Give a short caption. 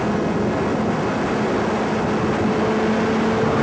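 Fuel-burning engine of a radio-controlled PC-9 scale model plane at high power through takeoff and climb-out, heard from onboard with a heavy rush of air.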